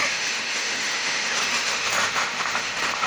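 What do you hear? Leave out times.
Battery-powered Tomica toy trains running on plastic track: small electric motors whirring steadily, with wheels rattling over the track joints.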